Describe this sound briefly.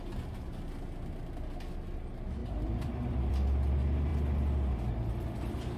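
Scania OmniCity bus's diesel engine heard from inside the saloon while the bus drives, its drone rising and falling in pitch with low rumbling swells as it pulls away and accelerates several times.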